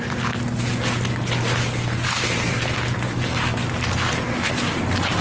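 Footsteps crunching softly on dry grass and fallen leaves, a scattering of faint irregular steps.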